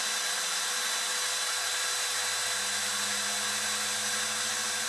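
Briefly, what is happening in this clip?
CNC router spindle running steadily with a high whine as a small end mill cuts a circular rosette channel into a guitar top.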